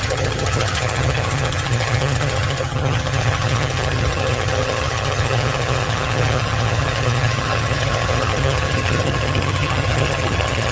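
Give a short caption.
Small compact tractor engine idling steadily, running strong now that its dirt-clogged air filter has been blown clean with compressed air.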